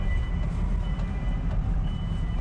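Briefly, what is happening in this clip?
Low, steady rumble of a VW T3 bus moving slowly through a ferry's enclosed car deck, heard from inside the cab. Over it runs a thin high tone.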